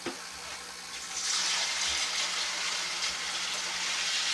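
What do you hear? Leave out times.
Water poured from a container into a new aquarium, splashing steadily onto its gravel.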